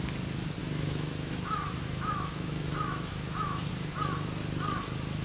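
Domestic cat purring steadily, a low rumble that pulses with each breath. About one and a half seconds in, six short calls sound in quick succession, roughly one and a half a second.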